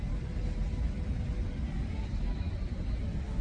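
Steady low rumble of an airliner cabin in flight, heard from a passenger seat.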